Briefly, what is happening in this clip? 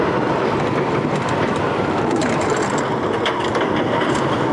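R62A subway train running on elevated track: a steady rumble of wheels on rail, with scattered clicks over the rail joints.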